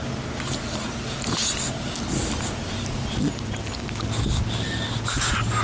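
Dogue de Bordeaux puppy breathing and licking right at the microphone, with a few short noisy bursts of breath, the loudest about four seconds in and another a second later.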